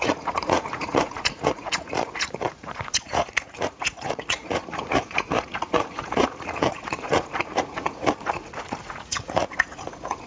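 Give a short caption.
Close-miked eating of jjapagetti black-bean noodles and pickled radish: steady wet chewing with mouth clicks and crunching.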